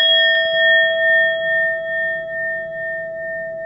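A single struck metallic chime, like a bell or singing bowl, hit once right at the start and ringing on with a wavering tone that slowly fades.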